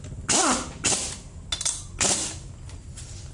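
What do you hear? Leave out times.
Electric drill spinning an old valve ground into a cutter inside a motorcycle cylinder head's valve pocket, cutting the pocket deeper so the valve clears the piston.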